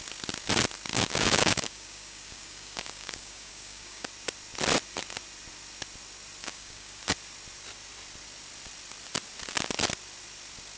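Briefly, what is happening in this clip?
Steady static hiss from an analog FPV video receiver's audio channel, broken several times by loud crackling bursts of static.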